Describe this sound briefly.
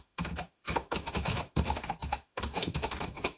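Typing on a computer keyboard: quick, irregular runs of keystrokes.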